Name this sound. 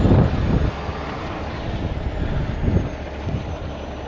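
backup alarm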